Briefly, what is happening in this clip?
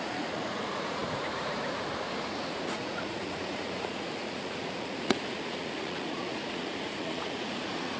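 Steady rush of whitewater from river rapids.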